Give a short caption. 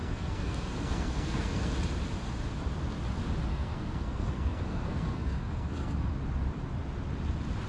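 Surf washing over a rocky shore: a steady low rumble of the sea.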